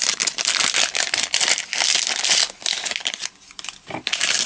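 Pog booster pack wrapper crinkling as hands work at the pack and take out the caps, a dense crackle that thins into separate bursts near the end.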